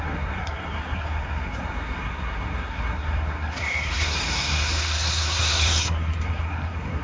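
A power drill runs for about two seconds partway through, a high whine that steps up slightly in pitch and then cuts off.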